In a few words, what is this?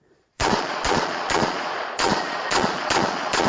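pistol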